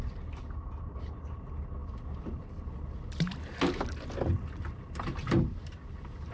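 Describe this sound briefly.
Small fishing boat's engine idling with a steady low rumble.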